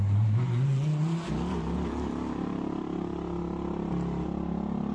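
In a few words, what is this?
race car engine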